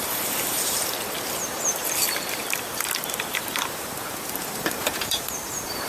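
Water poured from a metal camping kettle onto couscous in a metal pan: a steady, quiet pour. From about three seconds in come a few sharp clicks and a louder metallic knock about five seconds in, as the kettle is handled and set down on the grill.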